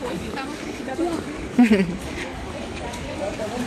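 Voices speaking in short snatches over steady outdoor background noise, with a louder exclamation falling in pitch about two seconds in.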